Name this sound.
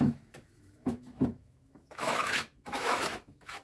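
mortar spreading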